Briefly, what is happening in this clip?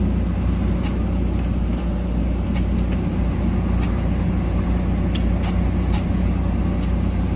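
A steady low mechanical hum, with a few faint ticks scattered through it.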